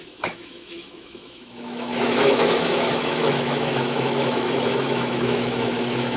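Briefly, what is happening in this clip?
A click.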